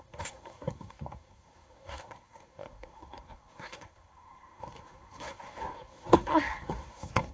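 Scattered bumps, knocks and rustling of a person shifting about and handling things right at the microphone, with one short vocal noise about six seconds in.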